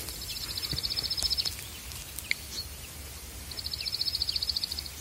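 A small bird singing a fast, high, quiet trill twice, each about a second and a half long, with a few faint short chirps in between. A low steady rumble sets in near the end.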